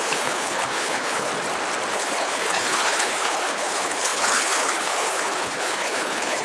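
Steady rush of a river running over a rocky bed.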